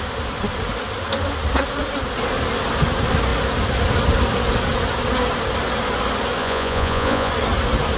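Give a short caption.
Honey bees from an opened swarm trap buzzing steadily as their frames are handled.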